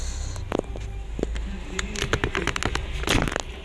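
Handling noise as a smartphone and its scope adapter are taken off an air rifle's scope: scattered plastic clicks and knocks, then a quick run of clicks and a louder short scrape near the end.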